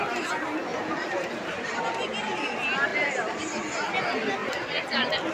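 Crowd chatter: many people talking at once at a fairly steady level.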